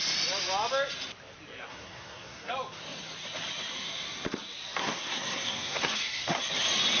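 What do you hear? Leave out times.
Radio-controlled monster trucks running on a dirt track, their motors whining, with people's voices and a few sharp knocks around them.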